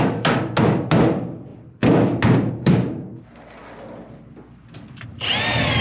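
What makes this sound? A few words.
hammer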